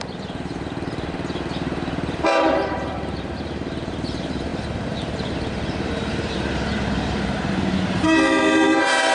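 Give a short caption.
Long Island Rail Road diesel train running past with a steady rumble, its air horn sounding in short blasts.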